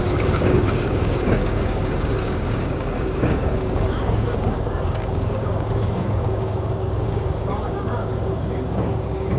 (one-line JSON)
{"title": "gamla linköping, old tourist tram (2)", "latitude": "58.41", "longitude": "15.59", "altitude": "82", "timezone": "GMT+1"}